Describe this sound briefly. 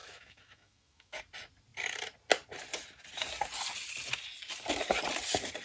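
Scissors snipping through scored 12x12 scrapbook paper, many short, crisp cuts in three runs with brief pauses between.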